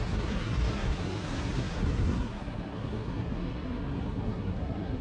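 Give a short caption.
Sea surf breaking and washing against rocky shore, a steady rushing roar that swells with each wave, with wind buffeting the microphone as a low rumble.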